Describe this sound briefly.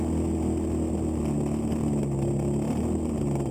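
Small single-cylinder 30cc two-stroke gas engine of an RC model plane, heard close up from the onboard camera in the cabin, running at low speed while taxiing on grass.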